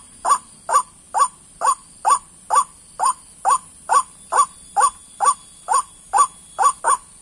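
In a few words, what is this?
waterhen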